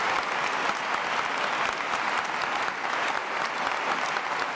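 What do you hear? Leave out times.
A large crowd applauding steadily, many hands clapping at once in a dense, unbroken patter that holds at the same level throughout.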